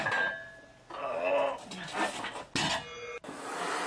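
Loaded barbell tipping off to one side, its iron weight plates sliding off and clanging onto the floor. Several metal clanks and crashes, the loudest near the end.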